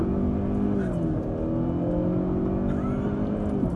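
2014 Ford Mondeo's 2.0-litre turbocharged petrol engine (240 hp) accelerating hard, heard from inside the cabin. Its note climbs, drops about a second in as the automatic gearbox shifts up in sport mode, then climbs again and drops near the end at the next upshift.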